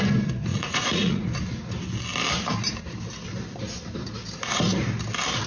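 Chinese cleaver slicing through red shallots and striking a bamboo cutting board: a few crisp cuts at uneven intervals, the first two loudest.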